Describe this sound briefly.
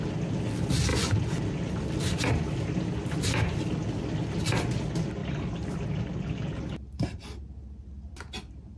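Chef's knife chopping cabbage and green onions on a wooden cutting board.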